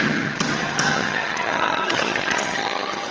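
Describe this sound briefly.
A basketball bouncing on a wooden gym floor, with sneakers squeaking and players and onlookers talking and calling out. Everything echoes in the large hall.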